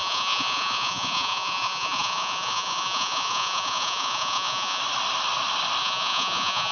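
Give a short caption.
Dental saliva ejector suction tube hissing steadily in the patient's mouth.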